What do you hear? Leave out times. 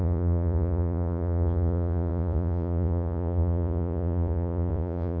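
Steady low rumble of outdoor background noise with a faint hum underneath. It is unchanging, with no distinct events.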